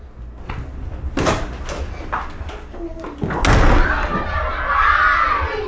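A door slamming shut about three and a half seconds in, after a few lighter knocks, followed by muffled voices.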